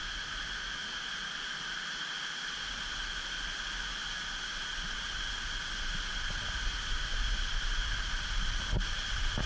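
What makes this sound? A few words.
ambience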